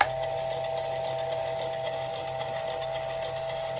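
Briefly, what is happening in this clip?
A 3D-printed plastic double Scotch yoke mechanism driven by a small electric motor, running at a steady speed with an even whirring hum.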